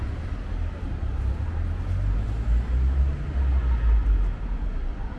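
City street ambience dominated by the low rumble of passing road traffic, which swells between about two and a half and four and a half seconds in, then eases.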